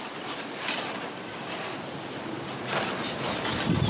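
Rag rubbing along a steel tape measure blade as the dirt is wiped off, with a few light clicks and rattles of the blade, most of them near the end.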